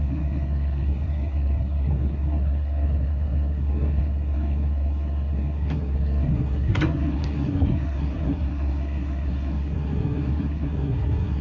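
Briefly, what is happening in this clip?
Doosan DX85R 8.5-tonne excavator's diesel engine running steadily while the machine slews and works its boom, with three sharp knocks spread through.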